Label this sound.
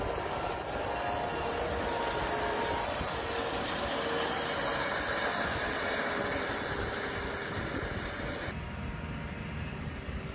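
tractor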